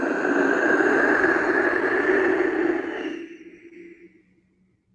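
Clay wind whistle blown with one long breath: a breathy rushing like wind, lasting about five seconds and trailing off at the end.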